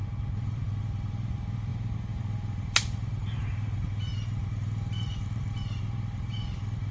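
A steady low engine-like hum throughout, with a single sharp snap about two and a half seconds in and short high chirps repeating about twice a second from about three and a half seconds in.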